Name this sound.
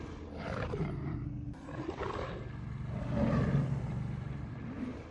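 wolf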